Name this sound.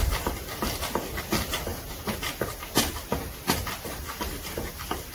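footsteps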